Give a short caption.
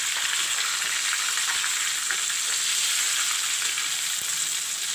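Whole masala-marinated chicken frying in hot mustard oil in a karahi: a steady sizzling hiss.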